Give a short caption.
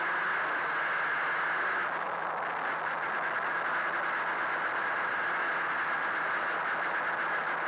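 Quadcopter's electric motors and propellers whirring steadily in flight, heard close up from the camera mounted on the craft.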